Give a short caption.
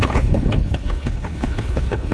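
Skateboard rolling fast over a rough concrete sidewalk: a steady low rumble from the wheels with frequent irregular clacks.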